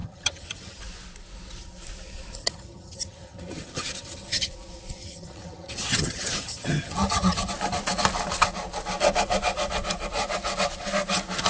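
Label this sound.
saw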